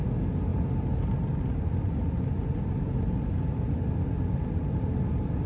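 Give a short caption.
Steady roar of an Airbus A320's engines and rushing air heard inside the passenger cabin during the descent on approach with flaps extended, with a steady droning tone running through it.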